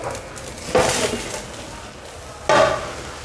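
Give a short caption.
A non-stick frying pan and a plate clattering as a cooked omelette is turned out of the pan onto the plate.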